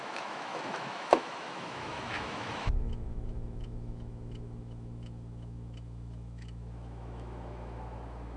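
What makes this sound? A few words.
car interior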